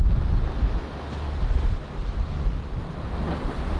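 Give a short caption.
Ocean waves breaking and washing, rising and falling in surges, with heavy wind rumble on the microphone.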